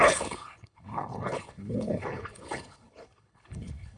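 A Cane Corso and a German Shepherd growling in short rough bursts as they wrestle, the loudest burst just after the start and a brief lull about three seconds in.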